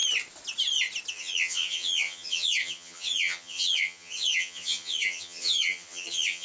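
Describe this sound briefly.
A brooder full of chicks and ducklings peeping constantly.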